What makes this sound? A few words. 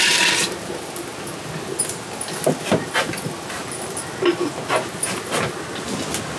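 pouring water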